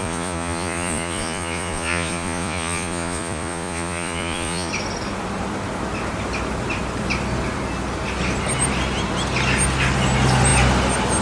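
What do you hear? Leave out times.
Great tit giving short scattered chirps and whistled call notes.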